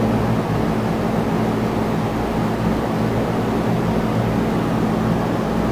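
Steady background hiss with a faint low hum, unchanging throughout: room tone, with no distinct event.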